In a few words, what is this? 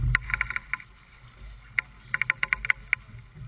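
sailboat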